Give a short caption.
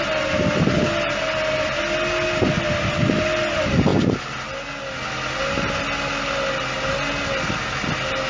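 GMC C4500 truck's Duramax 6.6L V8 turbo diesel running steadily with a constant whine.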